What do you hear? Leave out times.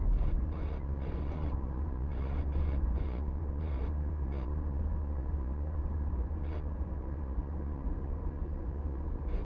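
Car driving on city streets heard from inside the cabin: a steady low rumble of engine and tyres on the road.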